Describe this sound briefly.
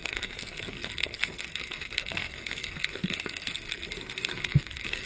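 Underwater ambience heard through a camera's waterproof housing: a steady hiss full of dense, irregular crackling clicks from the reef.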